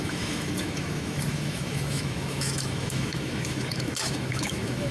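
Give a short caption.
Tomatoes being washed by hand in a steel bowl of water.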